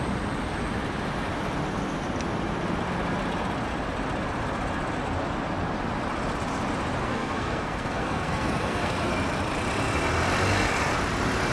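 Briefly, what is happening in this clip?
Steady city road traffic noise: a continuous wash of cars and other motor vehicles passing, swelling slightly a few times as nearer vehicles go by.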